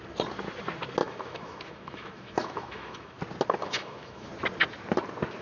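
Tennis rally on a clay court: sharp pocks of rackets striking the ball every second or so, with smaller ticks of the ball bouncing and shoes on the clay in between.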